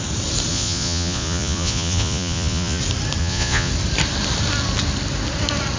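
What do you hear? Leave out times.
A fly buzzing on and off, over scattered faint crackles from squid grilling on a wire rack over a charcoal fire.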